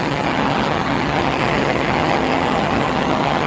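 Steady road traffic noise on a city street, with cars and a minibus driving past.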